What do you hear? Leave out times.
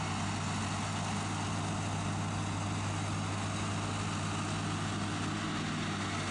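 Komatsu bulldozer's diesel engine running steadily.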